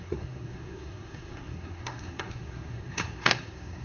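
Recline mechanisms of double-stroller seats being worked by hand: a scattering of short sharp clicks, the loudest two close together about three and a half seconds in.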